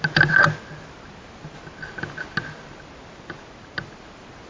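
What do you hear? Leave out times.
Sharp clicks and knocks.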